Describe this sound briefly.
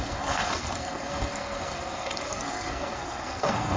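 John Deere 1270 harvester's diesel engine and hydraulics running steadily while its SP 661 harvester head processes a stem.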